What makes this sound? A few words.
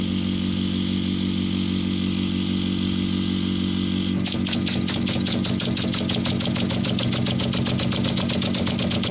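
model engine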